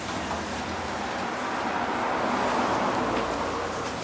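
Rushing noise of a passing vehicle, swelling to a peak about three seconds in and then easing off.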